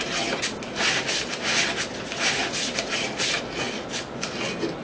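Flat hand file rasping across a stepper motor's metal shaft clamped in a vise, in short repeated strokes about two a second, each stroke going one way across the shaft and then lifted. The file is grinding a flat onto the shaft for a pulley's set screw to bite into.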